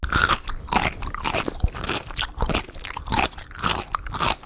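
Crisp pani puri shells crunching: many sharp crunches close together.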